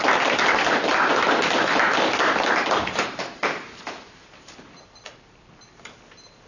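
Small audience applauding, the clapping dying away about three and a half seconds in. A few faint clicks follow.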